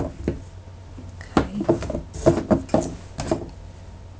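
Irregular clicks and knocks of something being handled close to the microphone, busiest in the first three seconds and dying away near the end.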